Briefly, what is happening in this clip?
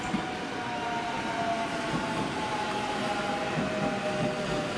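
CP Lisboa suburban electric multiple unit pulling into the platform, its motor whine falling slowly in pitch as the train slows.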